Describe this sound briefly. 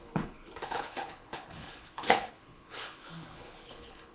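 Cardboard Topps Finest baseball card boxes and packs being handled and opened: scattered knocks, taps and rustles.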